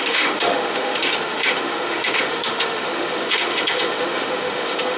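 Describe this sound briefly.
Scattered light metallic clicks and taps as a steel parking brake cable is handled and fed through a bolted steel bracket on a truck frame rail, over a steady background hum.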